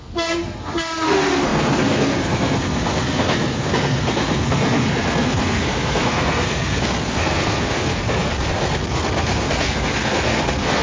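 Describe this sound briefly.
Passing express train on the adjacent track.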